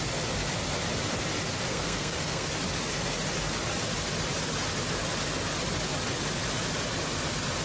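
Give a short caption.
Steady rushing hiss of storm runoff pouring down a roadside retaining wall like a small waterfall, growing slowly louder.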